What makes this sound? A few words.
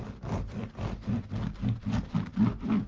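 bread knife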